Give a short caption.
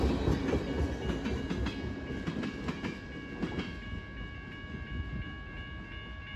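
Freight train cars rolling past, steel wheels clicking rhythmically over the rail joints.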